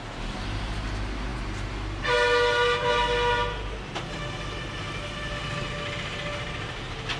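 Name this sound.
vehicle horn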